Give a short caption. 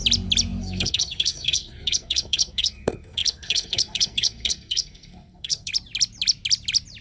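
Bar-winged prinia (ciblek) singing in full voice.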